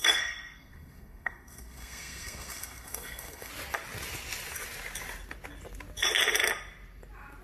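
A kitten eating from a small ceramic dish on a tile floor. The dish clinks sharply once near the start and again in a quick clatter of knocks about six seconds in, with faint eating sounds between.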